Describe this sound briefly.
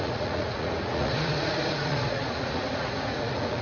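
KitchenAid K400 countertop blender running steadily, its motor and blade churning a jar of almonds, strawberries and water into a smoothie.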